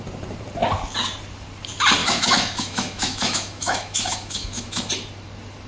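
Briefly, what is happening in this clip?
Fennec fox making angry, defensive calls.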